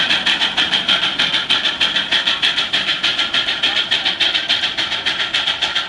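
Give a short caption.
A 75 hp Case steam traction engine working under load pulling an eight-bottom plow: a quick, even beat of exhaust chuffs that slowly grows fainter as the engine moves away.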